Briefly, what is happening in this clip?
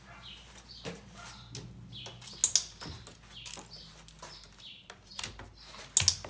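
Orpington hen making soft clucks and chirps in a small room.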